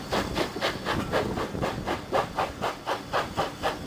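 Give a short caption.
GWR 0-6-0 pannier tank steam locomotive working a train, its exhaust going in a quick, even chuff with steam hiss, heard from a coach further back in the train.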